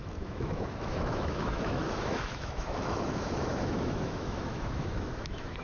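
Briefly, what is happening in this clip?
Ocean surf washing over a rock ledge, with wind buffeting the microphone.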